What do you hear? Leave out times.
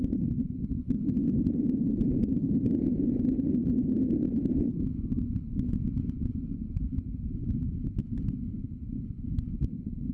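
Muffled low rumble of a car driving, picked up by an action camera enclosed in its housing on the bonnet.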